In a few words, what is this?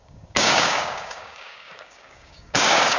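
gun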